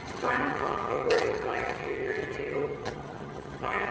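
A wordless voice holding steady pitched notes in short steps, with a couple of faint clicks.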